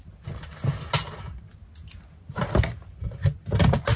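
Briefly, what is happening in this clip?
Scattered clinks and knocks of small things being handled.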